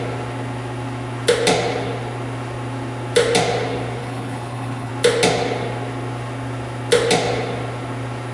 Transfer Room Pump (Loud, Clicky, Reverb, Noisy, Heavy)
A short recording of a pump at a water treatment plant. Kind of a cool, loud, regular popping sound (albeit noisy). Recorded on an iphone mic with the Rode Reporter app. Recordings are close, medium, and far distance.
ambience, chunk, click, field-recording, hum, industrial, machine, machinery, mechanical, noise, pop, pump, reverb